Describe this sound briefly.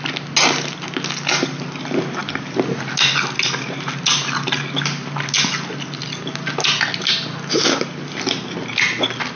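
Close-miked chewing of soft, buttery deshelled seafood (lobster and prawns).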